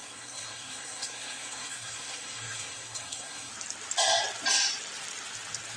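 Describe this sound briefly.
Chicken curry with potatoes and cauliflower simmering in a pan, a steady bubbling hiss over a low hum.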